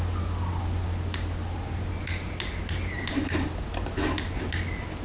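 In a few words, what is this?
computer clicks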